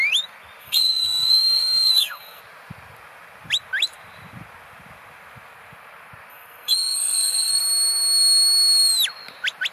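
Handler's whistle commands to a working sheepdog. First a rising whistle, then a long held note that drops away at its end, two short upward flicks, a second long held note that drops at its end, and three quick rising flicks.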